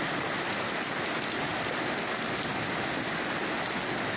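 Steady rain falling on tall grass and trees: an even hiss with scattered individual drop ticks.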